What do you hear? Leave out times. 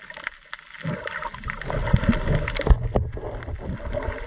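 Water gurgling and rushing, heard muffled through a submerged camera, in irregular swells with no steady rhythm.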